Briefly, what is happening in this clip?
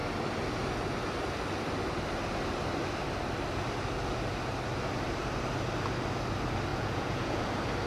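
Hybrid diesel-electric car ferry passing close.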